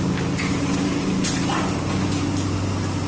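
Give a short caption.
Steady low hum in a quiet room, with a few faint clicks and taps from a man's footsteps and a small terrier's paws on a hard floor as they walk and stop.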